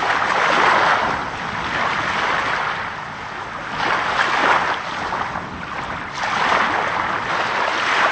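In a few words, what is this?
waves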